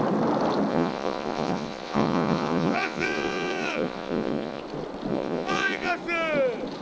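Heavy rain in a thunderstorm, with thunder: a steady downpour that swells sharply about one and a half seconds in. A voice shouts out twice in long, falling calls over the storm.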